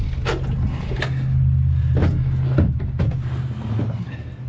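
Heater running inside a small wooden shed, a steady low hum, with several short knocks over it.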